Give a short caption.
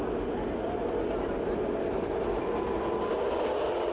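Single-rail steel roller coaster train running along its track.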